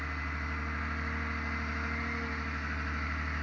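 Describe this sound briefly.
Forestry forwarder's diesel engine running steadily while its hydraulic log crane works.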